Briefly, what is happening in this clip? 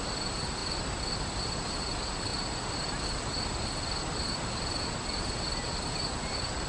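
Shallow river flowing over a stony riffle, a steady rushing that never changes. Over it runs a continuous high-pitched chirring of insects.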